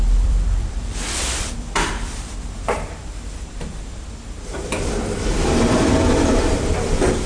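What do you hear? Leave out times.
Elevator doors and mechanism of a 1995 Otis 2000E traction elevator.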